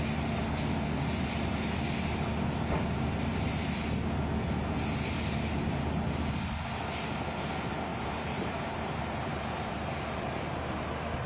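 SANY rotary drilling rig's diesel engine running steadily, with a brief high-pitched squeak near the end.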